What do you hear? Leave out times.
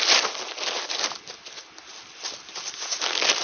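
Fabric of a Quechua MH100 dome tent rustling and crinkling as it is unrolled, shaken out and spread on the ground, in irregular surges.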